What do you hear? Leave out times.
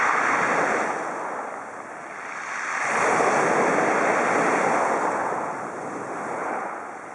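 Small waves breaking and washing up over a pebble beach.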